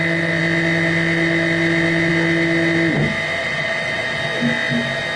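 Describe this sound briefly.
CNC-converted Optimum BF20L milling machine: the spindle motor turning at 3000 rpm with a steady high whine.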